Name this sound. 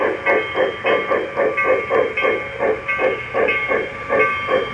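model steam locomotive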